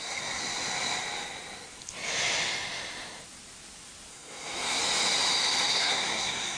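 A woman's slow, faint breathing: a short breath about two seconds in, then a longer, louder one from about four and a half seconds to near the end.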